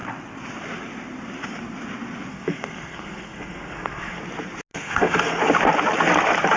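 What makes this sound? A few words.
camera push cable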